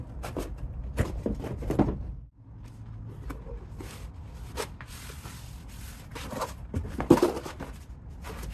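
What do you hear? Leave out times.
A flattened corrugated cardboard box being handled and pushed around on a concrete floor: irregular rubbing, scraping and creasing with scattered knocks.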